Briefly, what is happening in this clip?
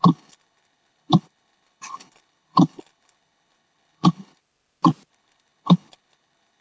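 Computer mouse clicking as tiles are picked up and dropped.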